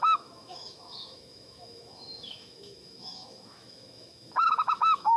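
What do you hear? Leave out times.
Zebra dove (perkutut) cooing.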